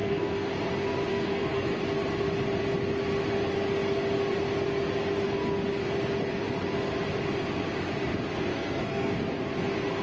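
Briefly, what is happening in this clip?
Heavy machinery running steadily: a loud, even drone with a constant hum that never lets up.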